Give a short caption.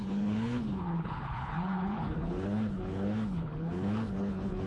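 A 420 hp turbocharged Nissan SR20DET inline-four, heard from inside the cabin while drifting, revving up and falling back over and over.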